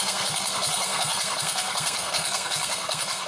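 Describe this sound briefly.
Kia Sportage's 2.0-litre D4HA turbodiesel being spun over on its starter motor for a compression test on cylinder one.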